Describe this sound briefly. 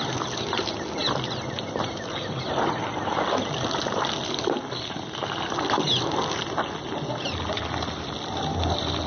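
Scattered bird calls and chirps over the steady sound of water running from a garden hose onto muddy soil, with a few sharp clicks.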